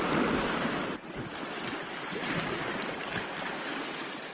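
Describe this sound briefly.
River water rushing and splashing past an inflatable pontoon raft running choppy riffles, with wind buffeting the microphone.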